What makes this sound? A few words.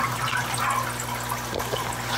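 room tone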